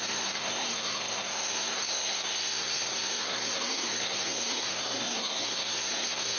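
Loud, steady rush of spa water, an even hiss loud enough to drown out a voice.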